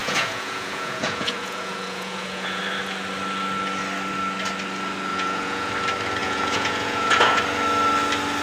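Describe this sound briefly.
Portable bucket milking machine's vacuum pump running steadily during milking.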